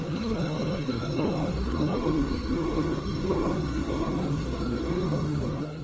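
Organ blower's electric motor running with its bearings rattling, like a bunch of marbles rattling around in a cage: the sign of failing bearings. A steady low hum and a thin high whine run under the rattle.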